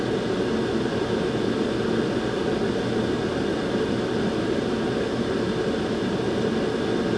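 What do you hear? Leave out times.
Steady whooshing air noise from a fan-driven blower at a soldering bench, with a faint hum.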